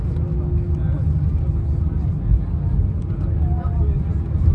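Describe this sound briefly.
Cabin noise of a jet airliner rolling along the runway just after landing.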